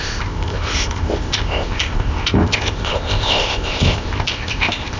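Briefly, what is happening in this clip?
Close-miked mukbang eating of spicy pork curry and rice: chewing and wet mouth smacks, heard as many short clicks throughout, with fingers mixing rice on a banana leaf, over a steady low hum.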